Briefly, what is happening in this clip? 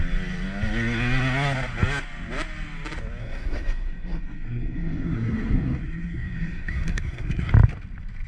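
Husqvarna 125 two-stroke motocross bike being ridden on a dirt track.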